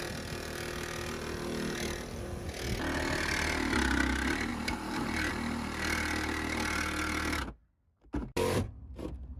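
Cordless SKIL jigsaw cutting a round hole through the sheet-steel side panel of a Mercedes Sprinter van: the reciprocating blade makes a steady, harsh buzz on the metal that grows louder about two seconds in. It stops abruptly near the end, followed by a few short knocks.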